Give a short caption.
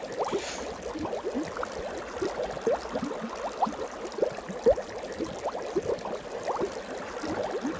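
Water bubbling steadily, a continuous stream of many small bubbles gurgling.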